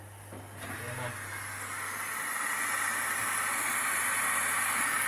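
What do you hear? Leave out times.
Electrolux EWF10741 front-loading washing machine filling through its detergent drawer.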